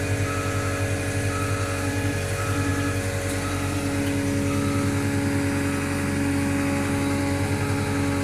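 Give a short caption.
Diesel engine of a Caterpillar CW34 pneumatic-tyred roller running steadily under way, heard from the operator's seat.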